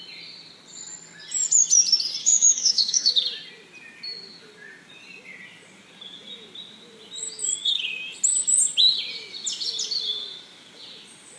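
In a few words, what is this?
bird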